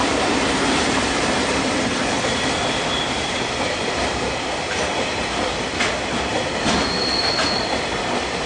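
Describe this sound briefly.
Japanese level-crossing bell ringing in a steady, fast repeating ding.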